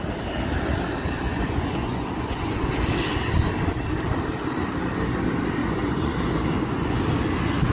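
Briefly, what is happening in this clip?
Street traffic: a steady low rumble of passing vehicles.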